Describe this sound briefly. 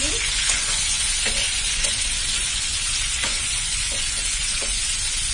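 Raw mango pieces sizzling steadily in hot ghee in a kadhai, with a steel spoon stirring them and knocking against the pan now and then.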